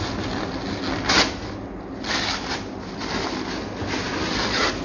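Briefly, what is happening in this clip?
Thin plastic packaging rustling and crinkling as a handbag is pulled out of its wrapper.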